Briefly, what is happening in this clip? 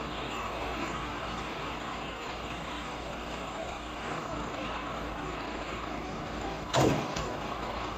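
Crane truck's engine running steadily.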